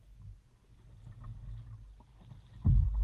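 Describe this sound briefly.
Kayak being paddled through calm water, heard from its bow: paddle strokes splashing and dripping over a low rumble from the hull. A few dull thumps sound.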